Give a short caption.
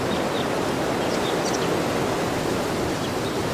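Forest ambience: a loud, steady rushing of the woods.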